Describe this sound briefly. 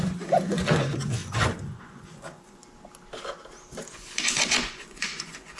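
A screwdriver scraping and prying against the plastic fairing and turn-signal housing of a Honda Goldwing GL1500 to free its retaining clip: a run of small clicks, scrapes and rubbing.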